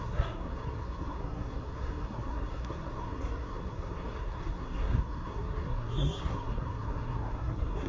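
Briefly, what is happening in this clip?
Steady wind rumble on the microphone while moving along a paved road, with a few brief high chirps.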